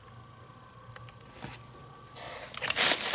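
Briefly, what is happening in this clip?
Cardboard shipping box and plastic packing wrap crinkling as coilover shocks are moved and lifted inside the box. The sound comes in several short bursts.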